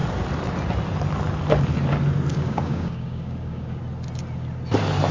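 Vehicle engine and road noise heard from inside the cabin, a steady low hum. The higher noise eases off about three seconds in and picks up again near the end.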